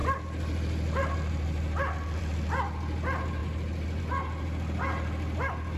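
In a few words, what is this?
dog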